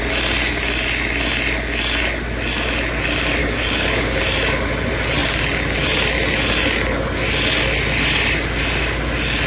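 Plume agate cabochon on a dop stick rubbed against the spinning fine sanding wheel of a cabbing machine, over the steady hum of the motor. The stone's rubbing hiss swells and fades about one and a half times a second as it is turned against the wheel. At this fine stage the hard agate is not losing size, only being smoothed to an even frost.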